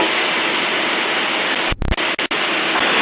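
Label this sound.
train horn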